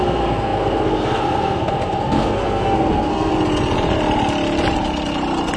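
Off-road motorcycle engine heard from on the bike, its revs falling steadily as the throttle is eased off. There is a short rise in revs about two seconds in, then the revs fall again and settle lower.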